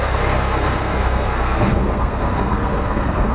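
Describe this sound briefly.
Luscombe 8A's engine running throttled back with rushing air noise, heard from inside the cockpit during the landing approach and flare.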